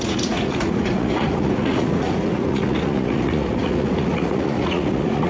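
Biting into and chewing a fried bone-in chicken wing dipped in ranch: scattered short crunches and wet mouth clicks, a couple of sharper ones about one and a half seconds in.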